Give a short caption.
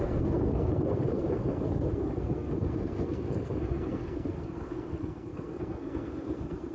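Motorcycle engine running steadily while riding.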